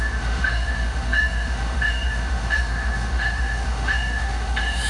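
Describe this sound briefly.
Norfolk Southern diesel freight locomotives passing close, their engines making a steady low rumble while a bell rings at an even pace.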